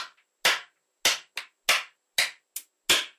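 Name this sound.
magnetic balls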